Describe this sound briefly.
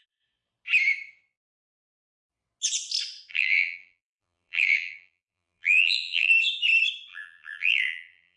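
Orange-headed thrush singing.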